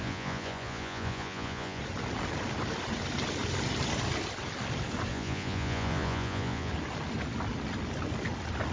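Steady rain falling on a wet street and on umbrellas and tarps during a typhoon, an even hiss of water.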